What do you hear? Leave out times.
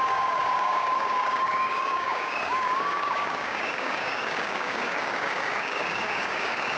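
Audience applauding steadily as a dance number ends.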